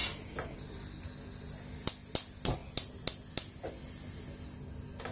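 Gas hob's spark igniter clicking six times in quick succession, about three a second, as the burner that was left off is lit.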